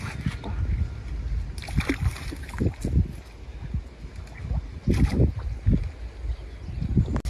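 Shallow river water sloshing and splashing as a person wades in at the bank, in several short, irregular splashes.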